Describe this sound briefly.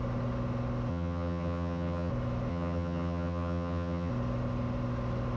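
Cessna 182T's six-cylinder Lycoming engine and propeller droning steadily, heard inside the cabin.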